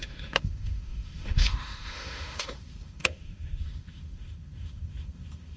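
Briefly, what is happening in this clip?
Cast with a baitcasting reel.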